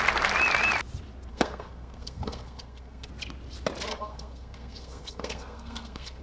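Crowd applause with a voice over it, cut off abruptly about a second in. Then a tennis rally on a hard court: sharp pops of racket strings striking the ball and the ball bouncing, about one every second or so.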